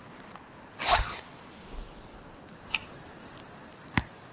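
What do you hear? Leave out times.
Steady wash of wind and surf on an open beach.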